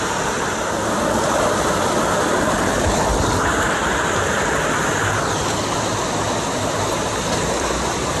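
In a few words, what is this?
creek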